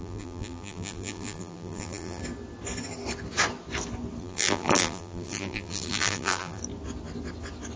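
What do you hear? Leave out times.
Charcoal pencil scratching on paper in quick short strokes, with a few sharp clicks.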